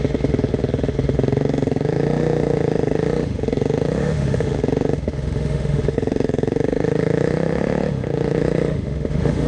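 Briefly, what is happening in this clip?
Yamaha YZ250F dirt bike engine, heard from a camera on the bike.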